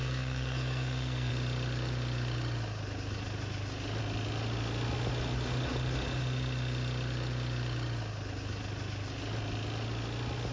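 Small motor scooter engine running steadily while riding, its pitch shifting slightly a few times as the throttle changes, with a hiss of air rushing past.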